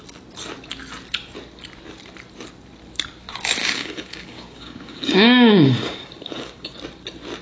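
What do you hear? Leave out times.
Close-up crunching and chewing of a crisp fried lumpia egg roll, a scatter of small crackling bites and mouth sounds.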